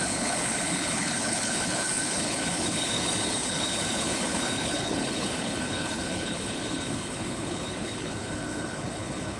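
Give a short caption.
Boeing 767-200 freighter's twin General Electric CF6-80A turbofans running at taxi power close by, with a steady high whine over the jet noise.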